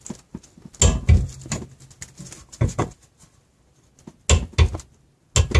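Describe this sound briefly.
Torque wrench with a socket tightening the 14 mm caliper bracket bolts on a car's rear brake to 41 foot-pounds.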